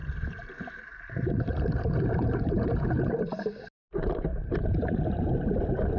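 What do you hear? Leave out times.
Scuba diver's regulator breathing heard underwater.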